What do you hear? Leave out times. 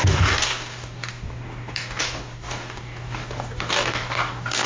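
A Mylar food-storage bag crinkling sharply and irregularly as it is handled and heat-sealed with a clothes iron.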